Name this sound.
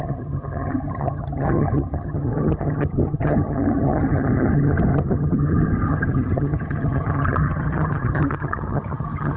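water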